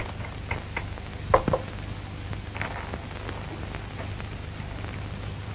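A few light knocks and clicks of people moving about a room with a wooden floor, the loudest a sharp knock about one and a half seconds in, over the steady hum and hiss of an old optical film soundtrack.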